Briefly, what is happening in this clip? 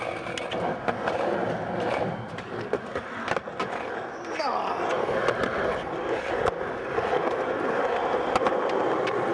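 Skateboard wheels rolling steadily over rough asphalt and concrete, with sharp clacks of boards hitting the ground scattered throughout as the skaters pop tricks and land them.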